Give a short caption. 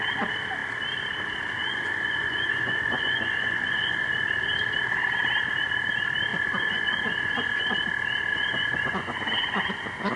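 Night chorus of frogs: a steady high trill.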